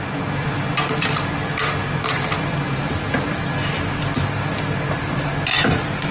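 Dried red chillies dropped by hand into an empty plastic blender jar: a scatter of light clicks and taps, the loudest just before the end, over a low steady hum.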